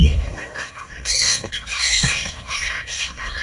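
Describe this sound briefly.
Sun conures screeching in repeated bouts of loud, harsh, wavering calls, over quieter chirping and wing flutters from the small parrots around them.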